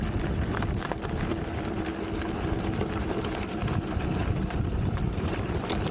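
Engwe Engine Pro electric fat bike riding over gravel: its 4-inch-wide fat tires roll with a steady rumble and crunch over a faint steady hum, with a few sharp ticks of stones and rattles.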